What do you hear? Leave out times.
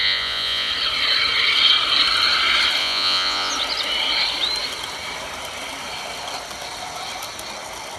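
O gauge model Class 52 diesel-hydraulic locomotive running along garden railway track, giving a high, wavering whine of several tones that rises and falls with its speed.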